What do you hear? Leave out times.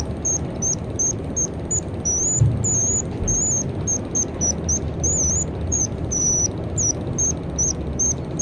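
Jaquet Droz Charming Bird watch's automaton singing.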